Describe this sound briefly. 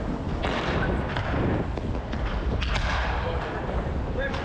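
Roller hockey play.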